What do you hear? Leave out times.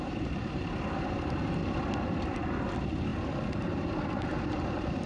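Bell 205A-1 helicopter in flight: its main rotor and single Lycoming T53 turboshaft running steadily, with a steady high turbine whine over the rotor noise.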